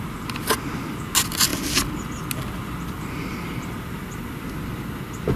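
Handheld camera handling noise: a cluster of short clicks and knocks between about a half and one and a half seconds in and a dull thump near the end, over a faint steady background rumble.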